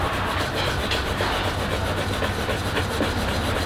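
Small wooden rolling pin worked quickly back and forth over a thin dough wrapper on a floured wooden table: a steady, rhythmic clatter of wood rolling on wood, with a low hum underneath.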